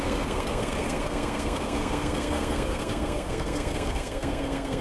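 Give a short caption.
Motorcycle engine under way.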